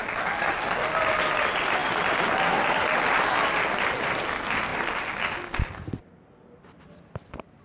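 Recorded applause, a dense steady clapping from many hands, starting abruptly and cutting off about five and a half seconds in; a few faint clicks follow.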